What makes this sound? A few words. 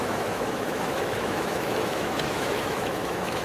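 water waves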